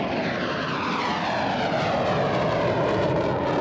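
A MiG-17 jet fighter's turbojet running at takeoff power as it climbs away past the crowd. The roar is steady, with a whine that falls in pitch as it passes.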